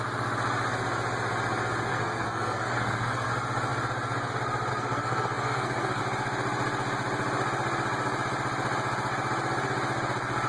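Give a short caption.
Motorcycle engine idling steadily through a loud aftermarket exhaust.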